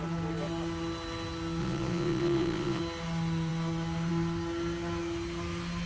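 Handheld power polisher running on a truck's polished metal fuel tank, a steady motor whine that dips briefly a couple of times as the pad is worked against the tank.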